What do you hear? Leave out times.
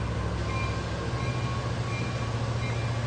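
Diesel locomotive of a Pacific Surfliner passenger train running with a steady low engine drone.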